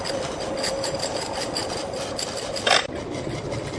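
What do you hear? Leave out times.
Large horizontal log band saw running and cutting through a big log.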